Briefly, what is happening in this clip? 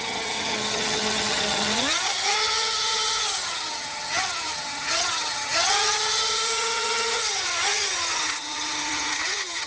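Small .11 nitro glow engine of a Kyosho Nitro Blizzard RC tracked vehicle revving up and down. It gives several long high-pitched runs at full throttle, broken by drops toward idle and short throttle blips.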